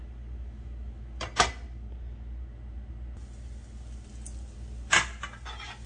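Minced garlic starting to sizzle faintly in olive oil in a nonstick frying pan, from about halfway through. A sharp tap comes about a second in. Near the end a utensil knocks on the pan and then clacks and scrapes quickly as the garlic is stirred.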